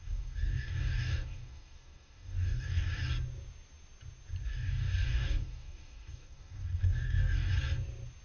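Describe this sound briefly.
Hand file drawn across a small leaded-steel keeper held in a bench vise.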